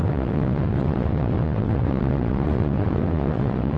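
Wind blowing across the microphone, a steady rushing noise heaviest in the low end, with the distant surf mixed in.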